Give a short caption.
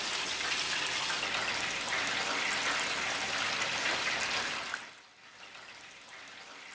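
Potatoes sizzling and bubbling in hot oil in the wire basket of a stainless steel electric deep fryer, a steady frying hiss.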